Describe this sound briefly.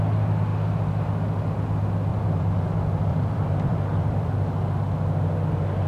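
Steady highway traffic.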